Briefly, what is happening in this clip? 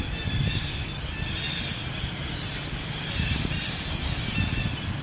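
Outdoor ambience with high-pitched animal calls.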